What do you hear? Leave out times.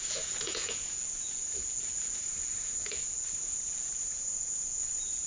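Steady high-pitched drone of forest insects.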